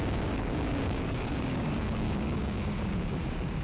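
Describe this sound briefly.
Onboard sound of a high-power rocket climbing and coasting: a loud rush of air over the airframe with a whistle that falls steadily in pitch as the rocket slows.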